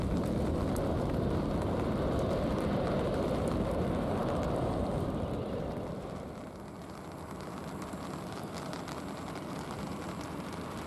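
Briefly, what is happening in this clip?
Jet engines of a Boeing 737-800 (CFM56-7B turbofans) at takeoff thrust, a deep rush fading steadily as the plane climbs away.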